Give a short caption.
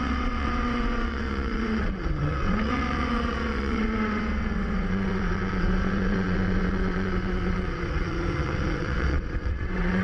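Sport motorcycle engine at track speed, heard from its own onboard camera.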